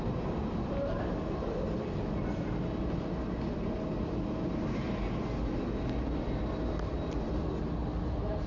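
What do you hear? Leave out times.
A steady low rumble of background noise with faint voices here and there.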